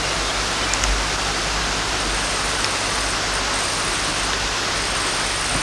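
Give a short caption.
A steady, even hiss.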